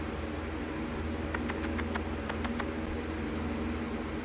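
A domestic cat growling low and steady, a deep pulsing rumble, as it threatens the person holding it close. A few faint clicks sound in the middle.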